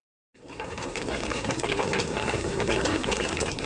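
Azuki beans boiling in a pot of water: a steady bubbling with many small pops, fading in about half a second in.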